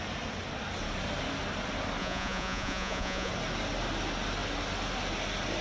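Steady low mechanical rumble, like a motor or engine running, under a constant noisy hiss; it grows a little louder about a second in.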